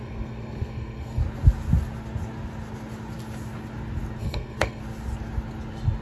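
Handling of an iPad in a magnetic folio case: a few soft thumps about one and a half seconds in, then the cover folded over and shutting with one sharp click about four and a half seconds in, over a faint steady hum.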